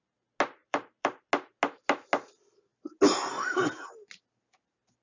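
A Panini Prizm trading card pack knocked sharply on the table seven times, about three knocks a second. Then about a second of crinkling wrapper as it is torn open, ending with a click.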